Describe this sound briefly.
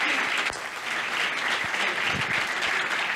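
Small audience applauding.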